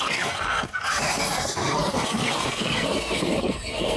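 RC rock bouncer truck driving over a rock obstacle, its electric motor revving up and down in quick bursts, with two short breaks in the sound near the start.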